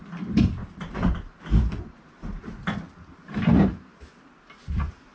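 Irregular knocks and thumps, about one a second, as a log is levered and shifted across the steel bunks of a portable sawmill bed.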